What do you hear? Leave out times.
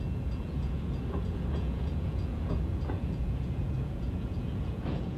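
Freight train cars rolling steadily past a grade crossing: a continuous low rumble of steel wheels on rail with a few sharp clanks scattered through it. Heard from inside a car.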